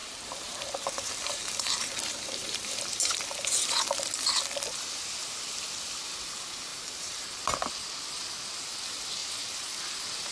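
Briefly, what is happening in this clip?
Vegetables sizzling in a frying pan.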